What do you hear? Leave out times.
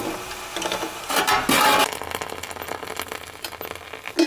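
Pots, dishes and utensils clinking and knocking as they are handled.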